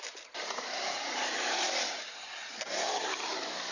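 Skateboard wheels rolling over concrete, a steady rough rumble that swells and eases, with a sharp clack at the very start.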